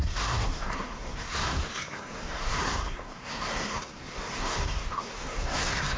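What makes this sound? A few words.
berry scoop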